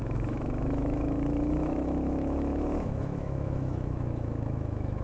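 Royal Enfield Hunter 350's single-cylinder 350 cc engine running under way, its note rising as the bike accelerates for about two seconds, then dropping about three seconds in and settling to a steady run.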